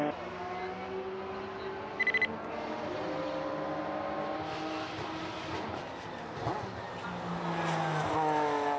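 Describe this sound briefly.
Porsche 987 Cayman race car's flat-six engine at full throttle, heard from trackside: the pitch climbs through the gears, drops at each shift and swells as the car passes.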